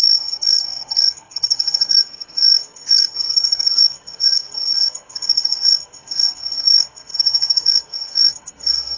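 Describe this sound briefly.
Crickets chirping steadily: a high, rapidly pulsed trill broken by short regular gaps, with a fainter lower chirp beneath it. A brief low rumble comes late on.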